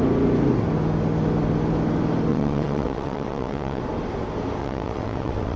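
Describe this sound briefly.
The 1968 Chevelle Nomad wagon's engine running on the road, with a haze of road and wind noise.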